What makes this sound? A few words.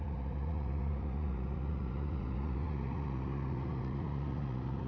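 backhoe loader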